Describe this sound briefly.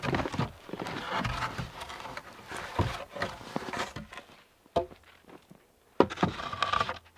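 Wooden boards knocked and rubbed as they are handled and fitted.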